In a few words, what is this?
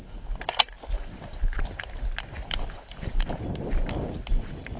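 footsteps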